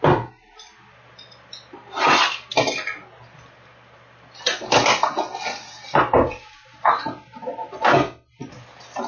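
Foil-wrapped trading-card packs and cardboard card boxes being handled on a table. There are irregular crinkles, rustles and light knocks as packs are stacked and boxes moved, over a faint steady low hum.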